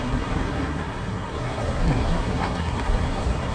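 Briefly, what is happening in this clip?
Cars pulling away: a Honda Civic drives off at moderate volume.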